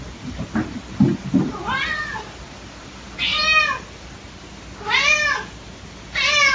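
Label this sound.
cat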